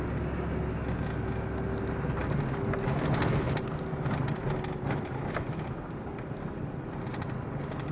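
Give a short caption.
Car cabin sound while driving along a street: a low, steady engine and tyre rumble.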